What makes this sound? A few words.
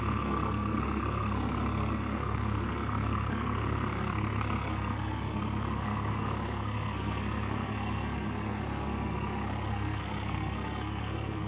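tractor engine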